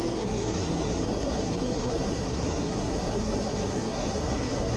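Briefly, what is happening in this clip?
Ocean surf breaking on a sandy beach, mixed with wind buffeting the microphone as a steady low rush.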